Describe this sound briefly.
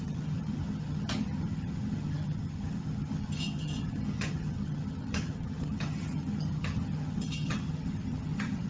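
A steady low rumble runs underneath. Over it come scattered short scrapes and clicks of a small steel tool cutting a channel into packed moulding sand.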